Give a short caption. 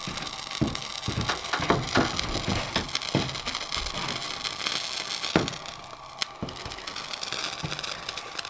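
Irregular clicks, crackles and rustling close by while a fire is lit with a match.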